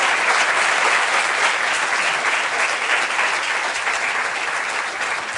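A large audience applauding, many hands clapping in a steady patter that eases off slightly near the end.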